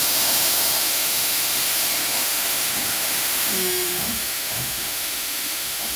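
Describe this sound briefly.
Hot caramel sizzling and hissing in a frying pan as hot water is poured in slowly and boils up into steam.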